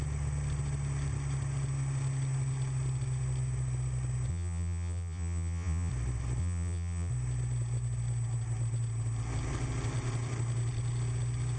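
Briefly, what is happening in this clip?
Big Bear Choppers motorcycle's V-twin engine running loud under way at road speed. The engine note shifts down and back up a few times as the throttle and gears change.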